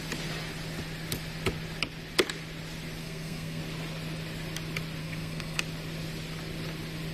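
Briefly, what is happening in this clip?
A flathead screwdriver tapping down the cam locks on a recliner's back brackets: scattered sharp clicks.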